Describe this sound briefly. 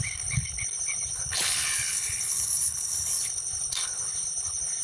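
Rural ambience: a steady, high-pitched insect drone throughout.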